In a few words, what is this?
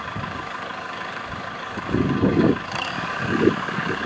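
tractor engine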